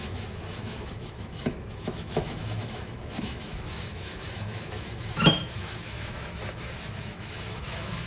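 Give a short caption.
A sponge scrubbing a soapy stainless-steel sink.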